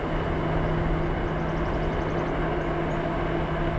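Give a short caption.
Lyric Graffiti e-bike riding at speed: a steady motor whine over wind buffeting the microphone and tyre noise.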